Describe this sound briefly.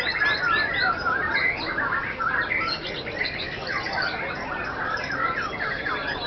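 Many caged songbirds singing at once in a contest: a dense, continuous tangle of overlapping chirps and trills.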